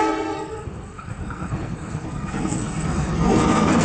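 CC203 diesel-electric locomotive running light without carriages. Its multi-note horn blast cuts off about a second in, then its engine and wheels grow steadily louder as it passes close by.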